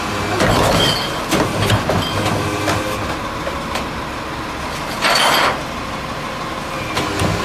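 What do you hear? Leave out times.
Heil rear-loader garbage truck's diesel engine idling steadily, broken by several loud bangs and clatters as a plastic wheeled cart is lifted and emptied by the rear cart tipper and loose cardboard is thrown into the hopper.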